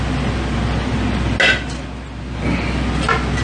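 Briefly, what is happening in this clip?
Kitchen cookware and ceramic bowls being handled: scattered clinks and knocks of metal and crockery.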